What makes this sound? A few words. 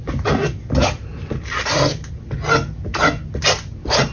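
paint spatula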